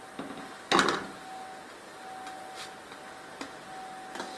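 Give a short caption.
Spatula scraping and knocking against a frying pan a few times while a pancake is folded.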